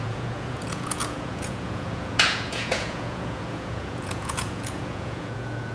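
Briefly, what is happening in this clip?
A metal scoop clinking and scraping against a stainless steel kettle as thick rice batter is scooped out.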